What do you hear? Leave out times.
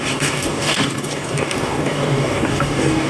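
A pot of chickpea stew simmering with a steady bubbling as pieces of soaked salt cod are tipped in from a glass bowl.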